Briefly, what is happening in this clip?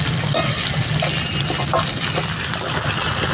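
Metal slotted spatula stirring and scraping stink beans and chillies frying in a metal wok over a fire, over a steady frying sizzle.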